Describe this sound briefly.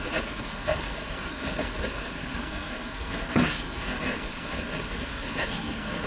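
Pineider Avatar fountain pen's medium steel Bock nib writing in cursive on Clairefontaine paper: faint nib-on-paper writing sound.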